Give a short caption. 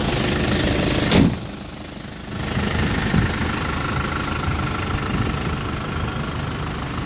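Isuzu Bighorn's 2.8-litre 4JB1-T turbo-diesel idling steadily.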